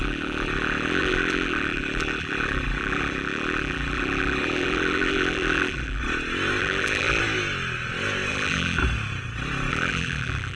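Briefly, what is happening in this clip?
YX 140 pit bike's single-cylinder four-stroke engine revving up and down under load on a rough off-road climb, with the bike clattering and scraping over stones.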